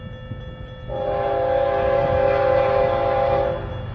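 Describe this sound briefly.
The multi-chime air horn of a BNSF ES44DC diesel locomotive sounds the grade-crossing signal, long, long, short, long, growing louder as the train approaches.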